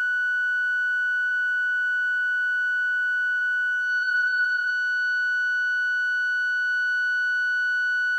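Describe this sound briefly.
Violin plate driven by a steady high-pitched sine tone, one resonant mode of the plate, which makes the salt on it gather along the nodal lines.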